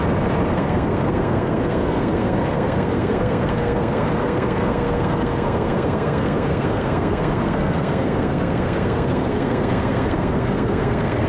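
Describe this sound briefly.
Motorcycle engine running at a steady cruising speed, its note sinking slightly over the stretch, under a constant rush of wind and road noise.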